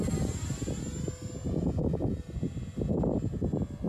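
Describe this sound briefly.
An RC plane's electric brushless motor (2212, 1400KV) and 8x6 propeller spin up.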